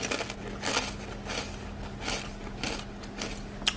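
A person chewing a ridged potato chip with the mouth closed, making faint crunches at irregular intervals.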